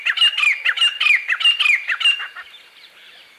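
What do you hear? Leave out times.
Grey francolins calling: two loud bouts of rapidly repeated, shrill falling notes.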